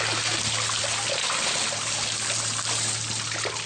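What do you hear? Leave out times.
Hose spray nozzle spraying water onto a fish-cleaning board and striped bass fillets, a steady hiss with splashing, to rinse the blood off the meat.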